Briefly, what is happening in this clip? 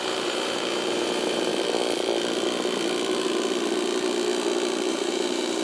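The 4M Doodling Robot's small motor buzzes steadily as the toy skitters across paper on its three marker-tip legs, with a scratchy rubbing from the tips.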